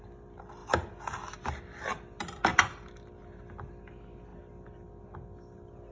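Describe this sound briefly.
Chef's knife chopping Mexican gray squash and poblano peppers on a bamboo cutting board: irregular sharp knocks of the blade striking the board, coming in scattered clusters.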